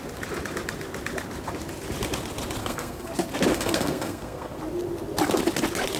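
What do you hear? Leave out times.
Domestic pigeons cooing, with loud bursts of wing flapping as the birds are let out of their coop and take off.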